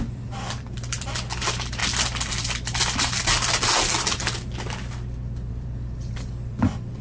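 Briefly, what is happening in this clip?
Bowman baseball card packs being opened and cards handled: two stretches of crinkly wrapper tearing and rustling, a few sharp taps between them.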